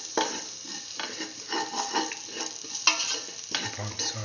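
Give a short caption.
A spatula stirs and scrapes sliced onions and curry leaves frying in oil in a steel pan: light sizzling, with irregular scrapes and taps of the spatula on the metal.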